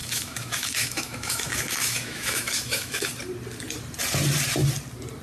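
Foil gift wrapping crinkling and tearing as it is pulled off a small item by hand, with two brief low bumps about four and a half seconds in.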